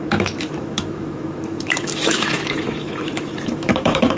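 Water poured from a large plastic bottle into a smaller bottle, splashing in short bursts among sharp clicks and crackles of the plastic, loudest about four seconds in.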